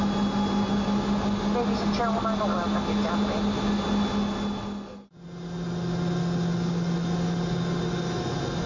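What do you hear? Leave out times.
Steady hum and whine of the Boeing 717's rear-mounted Rolls-Royce BR715 turbofans, heard inside the cabin while taxiing.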